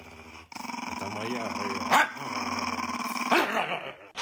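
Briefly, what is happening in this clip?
A small Jack Russell-type terrier growling and snarling over food.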